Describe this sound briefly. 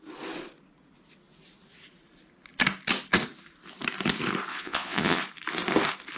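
Dry soap pieces and shavings dusted with cornstarch crunching and crackling as hands squeeze and crush them.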